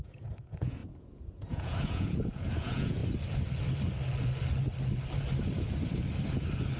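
A large radio-controlled off-road car's motor runs steadily as the car drives off across loose sand. It starts about one and a half seconds in, after a quieter stretch with a few sharp clicks.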